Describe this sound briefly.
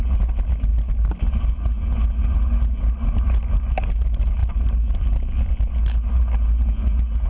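Wind buffeting a GoPro's microphone on a mountain bike riding down a dirt singletrack: a loud, steady low rumble, with constant small clicks and rattles from the bike and tyres over the trail.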